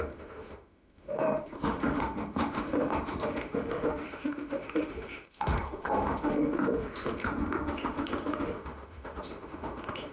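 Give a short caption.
Close-miked wet crunching and sticky chewing of chalk coated in wet clay, an irregular run of crackles and squelches broken by several brief dropouts.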